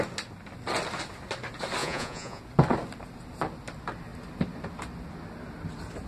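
Footsteps crunching and rustling over loose paper and debris on a floor, with one sharp knock about two and a half seconds in, then a few scattered light clicks.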